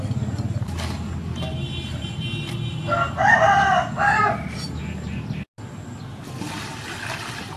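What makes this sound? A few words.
rooster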